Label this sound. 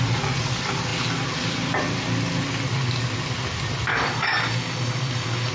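frying pan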